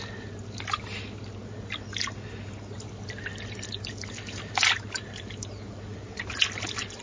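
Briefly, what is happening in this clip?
Water splashing and dripping as a hand moves a goldfish about in shallow pond water: scattered small drips and splashes.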